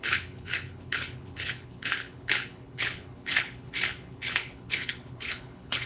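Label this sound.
pepper mill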